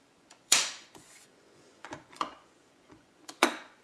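A series of sharp plastic clicks and knocks, about six, the loudest a little under a second in: a kettle's plug being pushed into a wall socket and the socket's rocker switch being flicked on.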